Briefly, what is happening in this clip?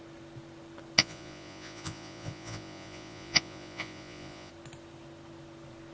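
Computer mouse and keyboard clicking.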